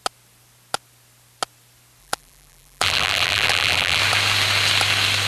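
Sharp ticks about two-thirds of a second apart, then a loud steady hiss that starts about two and a half seconds in and cuts off suddenly near the end.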